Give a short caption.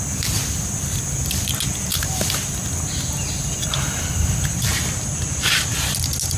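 A large kitchen knife shaving and cutting the husk of a small immature coconut (kurumbetti), heard as faint scrapes with scattered sharp clicks of the blade.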